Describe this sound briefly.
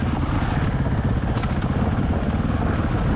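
Dirt bike engine running steadily under way, its pitch holding fairly even with small throttle changes.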